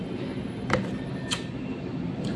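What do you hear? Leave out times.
Metal spoon clicking and scraping against a plastic food container while scooping rice and taro stew: about five sharp, separate clicks over a steady low background hum.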